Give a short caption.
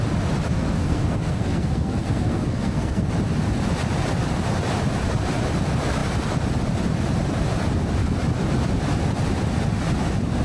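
Steady road and wind noise of a moving car, a constant low-heavy hiss that never changes.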